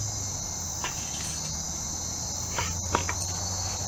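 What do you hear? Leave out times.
Steady night chorus of crickets, with a constant high trill and scattered faint clicks.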